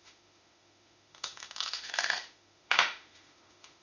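A small metal hand tool scraping excess plastic off a 3D-printed part for about a second, then one sharp clack as the metal tool is set down on the wooden bench.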